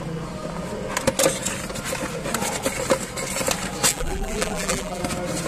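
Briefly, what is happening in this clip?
A cardboard sunglasses box being handled and opened by hand: scattered clicks and taps of card.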